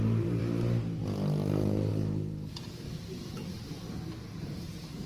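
Scooter engine idling, then shut off about two and a half seconds in, followed by faint clinks of hand tools.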